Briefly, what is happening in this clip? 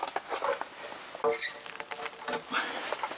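Wooden roof poles being shifted by hand against each other and the crossbeam: scattered light knocks and scraping.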